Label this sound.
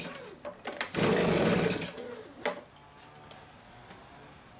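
leaf blower engine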